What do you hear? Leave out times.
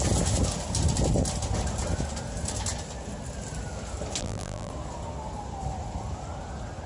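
Steady rain hiss.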